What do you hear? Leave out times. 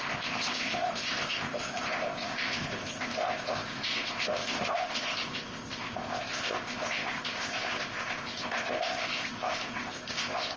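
Dogs and cats eating dry kibble from plastic slow-feeder bowls and a metal bowl on a tile floor. The sound is an irregular run of clinks, rattles and knocks as food and bowls are pushed about, over a faint steady hum.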